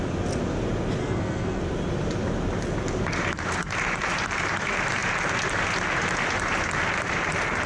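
A steady low rumble, then audience applause breaks out about three and a half seconds in and keeps going.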